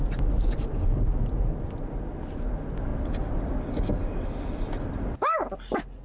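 Steady low rumble of car road noise inside the cabin, cutting off abruptly about five seconds in; then a dog whines twice in short high cries that rise and fall.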